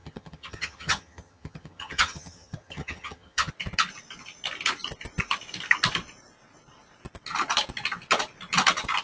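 Typing on a computer keyboard: faint, irregular keystroke clicks, with a pause of about a second a little past the middle.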